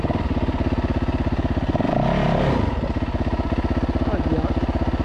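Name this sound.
dirt bike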